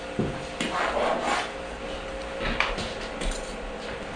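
Light rubbing and scraping noises with a few soft knocks and clicks.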